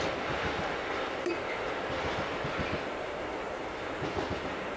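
Distant freight train rolling away: a faint, steady low rumble of the wagons on the rails. A single sharp click stands out about one and a half seconds in.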